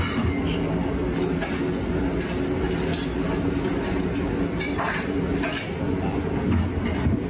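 Steady low mechanical rumble with faint tones in it, with a few short light clinks, the sharpest about four and a half seconds in.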